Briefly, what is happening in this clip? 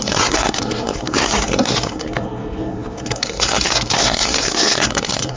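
Foil trading-card pack wrappers being torn open and crumpled.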